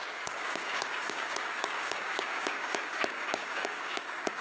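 Audience applause filling the hall, with one person's claps standing out clearly above the rest at about three to four claps a second.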